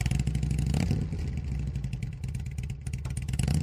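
Motorcycle engine running, with brief revs about a second in and again near the end. It cuts in suddenly at the start.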